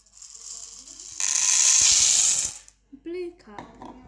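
A stream of small shiny silver balls poured from a bowl into a plastic cup: a light trickle, then a dense rattling cascade for over a second that stops suddenly.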